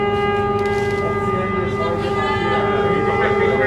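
Conch shells (shankha) blown in one long, steady note that wavers slightly, over crowd voices.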